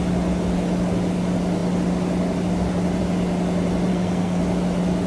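Room tone: a steady low hum holding one even pitch throughout, with no other events.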